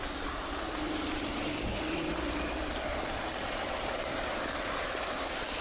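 Steady outdoor street noise of passing road traffic, with one dull low thump about two seconds in.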